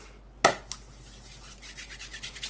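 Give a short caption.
A single sharp hand clap.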